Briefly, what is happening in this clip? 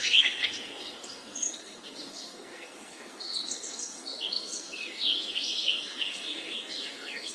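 Birds chirping and singing: quick trills and short falling whistled notes that come in bursts, with brief lulls between them.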